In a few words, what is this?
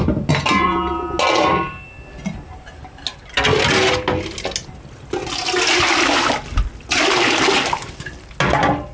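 pouring liquid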